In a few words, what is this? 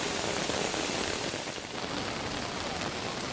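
rain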